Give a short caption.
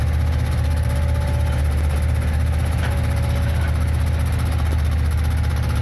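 Diesel engines of a Case 580 Super L backhoe loader and a small tandem road roller running steadily with a deep, even rumble, a few short knocks over it.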